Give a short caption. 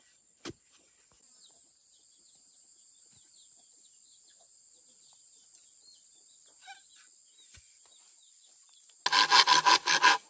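A few light knocks.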